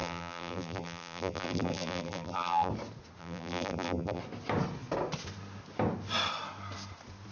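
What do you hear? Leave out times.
A vehicle center console being pushed and shifted into place between the front seats: irregular scraping and rubbing with occasional knocks as it is worked into position.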